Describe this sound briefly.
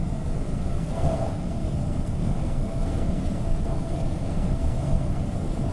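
Steady low rumble of engine and tyre noise heard from inside a truck's cab at highway cruising speed.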